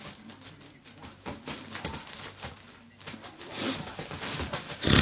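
A kitten scrabbling and shifting about inside a fabric play tunnel: a run of short scratchy rustles from the tunnel's lining, with a louder rustle about three and a half seconds in and a fuller rustle and thump near the end.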